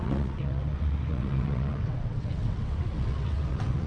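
Busy market ambience: background voices of a crowd over a steady low rumble, with a couple of light knocks about a third of a second in and near the end.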